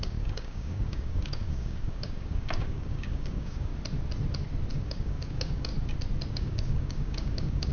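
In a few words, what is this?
computer keyboard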